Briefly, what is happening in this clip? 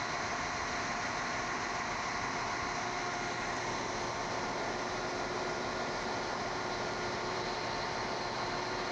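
A train running on the rails.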